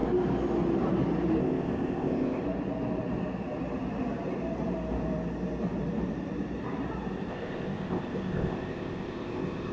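Meitetsu electric train running into an underground station platform and slowing for the stop. Steady wheel and rail noise runs under a motor whine that slowly falls in pitch as the train brakes.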